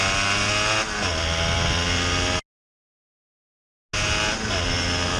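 Motorcycle engine running at high revs, its pitch dipping and recovering about a second in, then cut off abruptly. After a second and a half of dead silence it comes back for just over a second, dips in pitch again, and cuts off.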